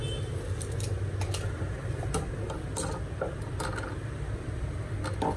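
Handling noise: scattered light clicks and taps at irregular intervals, over a steady low background hum.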